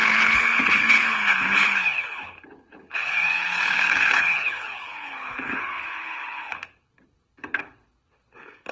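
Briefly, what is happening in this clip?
Small right-angle sanding tool running, sanding rust buildup off a furnace blower motor shaft.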